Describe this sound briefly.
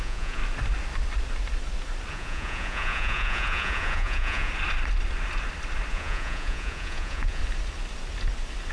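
Mountain bike ridden fast over dirt singletrack, heard from a camera on the bike or rider: a constant wind rumble on the microphone, tyres rolling on dirt, and the bike's knocks and rattles over roots and bumps.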